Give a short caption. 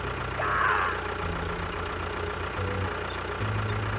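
Tractor engine running steadily.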